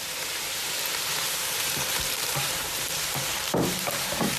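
Chopped tomatoes sizzling in a hot wok with onion and spices as they are stirred with a wooden spoon and spatula, with a few knocks of the utensils against the pan, the loudest about three and a half seconds in.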